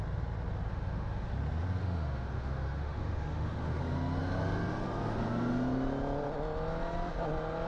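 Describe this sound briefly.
Kawasaki ZX-10R's inline four-cylinder engine pulling away at low revs and accelerating through the gears.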